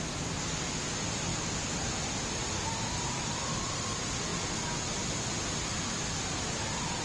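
Steady rush of water-park noise: running and splashing water from the pools, slides and fountains, with faint distant voices in the mix.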